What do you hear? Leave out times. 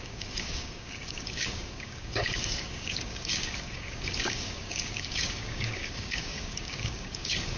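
Sea kayak paddle strokes.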